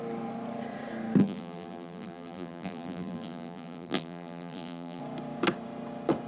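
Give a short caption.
Slime being kneaded and stretched by hand, giving irregular sharp clicks and snaps, over the steady hum of a lawnmower engine coming in through an open window.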